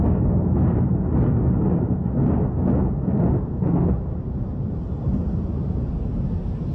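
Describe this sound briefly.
Controlled demolition of a high-rise tower.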